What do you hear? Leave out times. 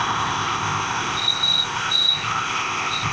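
Fiat 640 tractor's diesel engine running steadily under load while pulling a tillage implement through dry soil. A thin high whistle comes and goes over the engine noise.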